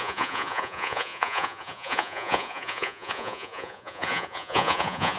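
Aluminium foil being crumpled, folded and pressed into shape by hand: a continuous irregular crinkling and crackling.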